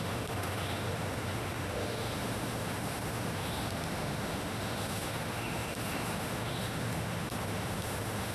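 Songbirds chirping in short calls every second or so, over a campfire crackling with scattered sharp clicks and one louder pop about seven seconds in.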